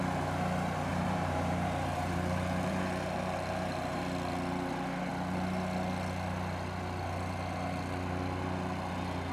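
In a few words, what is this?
lawn mower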